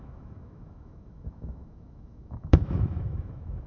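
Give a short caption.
Aerial firework shells bursting.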